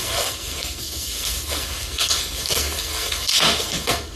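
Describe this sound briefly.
Plastic packaging crinkling and parts being handled as drum-kit accessories are unbagged: short scattered rustles and light knocks.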